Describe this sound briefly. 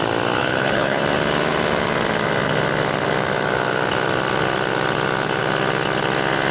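Paramotor engine and propeller running in flight.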